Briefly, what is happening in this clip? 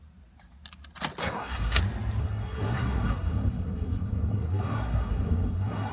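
A short loud clatter as the parking brake handle is worked.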